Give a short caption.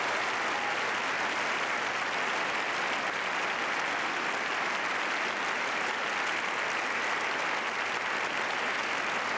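Theatre audience applauding steadily at the curtain call of a ballet.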